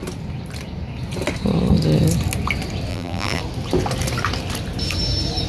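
Rainwater dripping in scattered single drops during light rain, with a brief low call about two seconds in.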